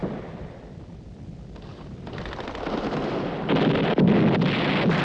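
War-film battle noise: a low rumble that swells from about two seconds in into loud, continuous blast-like noise of explosions.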